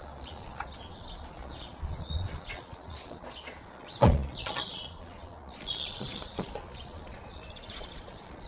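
Small birds singing in quick trilled phrases, with a few light clicks, and one single thump about four seconds in that is the loudest sound.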